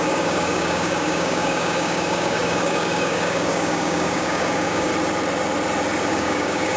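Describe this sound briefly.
Diamond DA-20 Eclipse's four-cylinder Continental IO-240 engine and propeller droning steadily in flight, heard inside the cabin.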